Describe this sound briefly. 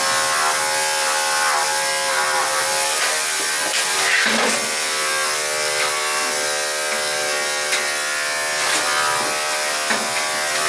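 Corded electric dog-grooming clippers running with a steady buzz as they shave a dog's coat. A few short sharp clicks stand out.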